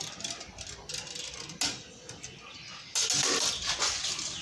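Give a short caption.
Chickens in a coop flapping their wings: irregular short bursts of flapping and scuffling.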